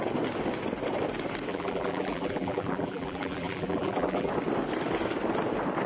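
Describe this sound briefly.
Riding a motorcycle along a road: the engine running steadily under rushing wind and road noise on the microphone, with a rough crackle from the wind buffeting.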